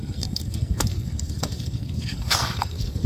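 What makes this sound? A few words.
water splashing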